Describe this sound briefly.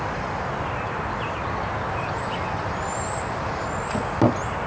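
Hard knocks of tools and a speed square against the plywood floor and wooden framing of a coop.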